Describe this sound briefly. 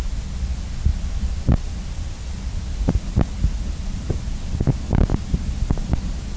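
Korail passenger train running at speed on the Jungang Line, a steady low rumble with sharp clicks and clatter of the wheels over the track.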